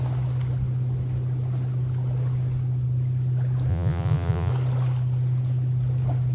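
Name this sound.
lake waves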